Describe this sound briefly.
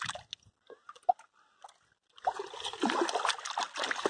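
Hands sloshing and splashing in shallow river water in two spells.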